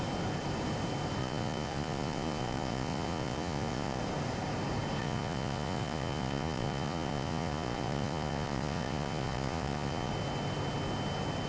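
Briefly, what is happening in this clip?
Kodiak 100's single turboprop engine and propeller running steadily, heard from inside the cabin, with a high turbine whine over the broad engine noise.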